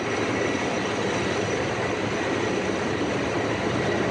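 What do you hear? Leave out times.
Sikorsky S-64 Skycrane heavy-lift helicopter hovering low overhead with a slung load: loud, steady rotor and turbine noise.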